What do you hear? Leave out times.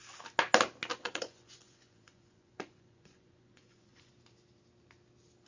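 Hands handling a plastic jar of peanuts: crinkling plastic and rattling nuts.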